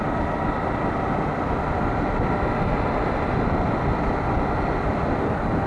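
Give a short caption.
Honda motorcycle riding along at road speed, its engine running under steady wind and road noise.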